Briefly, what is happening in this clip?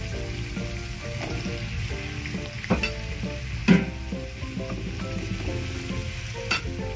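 Food sizzling in hot oil in a pan while it is stirred, the utensil knocking against the pan several times.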